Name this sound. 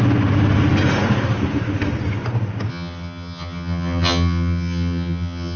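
motorbike engine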